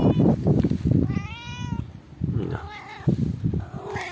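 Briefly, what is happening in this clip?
A colourpoint (Siamese-type) cat meowing repeatedly, about five meows.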